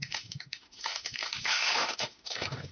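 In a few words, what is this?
card pack wrapper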